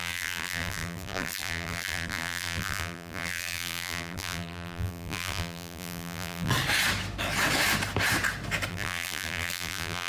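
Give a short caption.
Plastic bench scraper scraping across a floured bamboo cutting board, sliding flour under a ball of bread dough to keep it from sticking.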